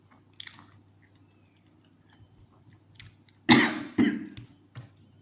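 A person chewing Samyang spicy instant noodles with soft wet mouth sounds, then two loud coughs about half a second apart a little after three and a half seconds in, brought on by the heat of the very spicy noodles.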